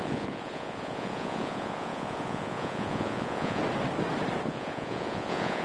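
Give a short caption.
Turboprop engines and propellers of a Lockheed Martin C-130J Super Hercules running as the aircraft taxis: a steady, loud roar, mixed with wind on the microphone.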